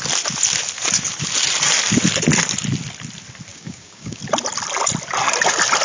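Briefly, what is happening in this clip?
Shallow water splashing and sloshing as a hooked striped bass is drawn through the rocky, weedy shallows and grabbed by hand.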